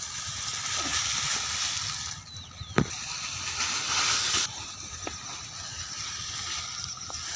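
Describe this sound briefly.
A roll of 5-inch flat plastic irrigation pipe rolled along sandy ground on a stick axle, the plastic rustling and scraping on the sand as it unrolls.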